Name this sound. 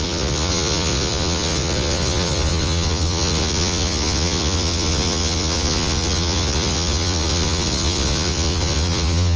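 race car engine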